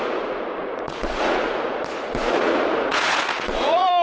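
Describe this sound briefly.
Consumer firework cake firing a rapid, irregular string of sharp shots.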